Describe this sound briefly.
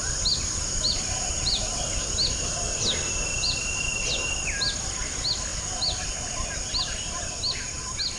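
Steady rain falling and dripping, under a constant high insect drone.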